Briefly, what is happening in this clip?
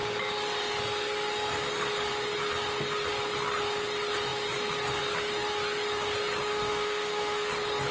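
Electric hand mixer running at a steady speed, its beaters whirring through a batter of beaten eggs and sugar.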